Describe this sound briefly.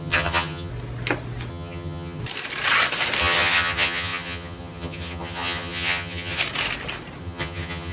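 Kitchen handling sounds.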